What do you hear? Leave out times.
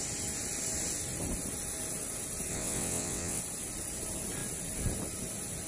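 Jet aircraft noise.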